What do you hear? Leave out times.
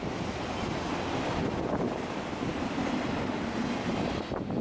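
Freight train of auto rack cars rolling past: a steady roar of steel wheels on rail with a few knocks.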